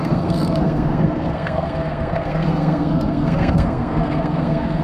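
Boat motor running at a steady hum, with wind and water noise.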